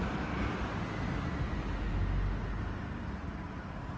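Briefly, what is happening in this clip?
Street traffic: motor vehicles driving past.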